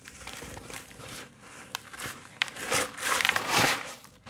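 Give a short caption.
Dry, dusty sand-and-cement chunks crumbled and crushed by hand: gritty crunching and crackling in irregular bursts as the pieces break apart and fall as powder.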